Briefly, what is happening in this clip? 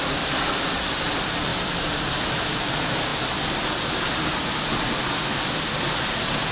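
Thornton Force waterfall pouring close by, heard from behind its falling curtain of water: a loud, steady rush that doesn't change.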